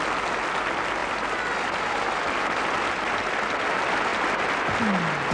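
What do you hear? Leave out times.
Theatre audience applauding.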